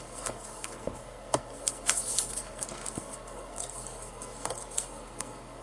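Bible pages being turned, soft paper rustles and small taps and clicks scattered through, over a steady low hum.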